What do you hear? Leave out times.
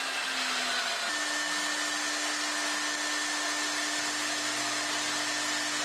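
Router spindle of a gantry woodworking machine running steadily with a high whine while milling wood.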